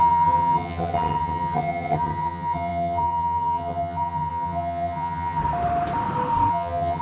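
Ambulance's two-tone siren, alternating steadily between a high and a low note, each held about half a second, over a low road rumble.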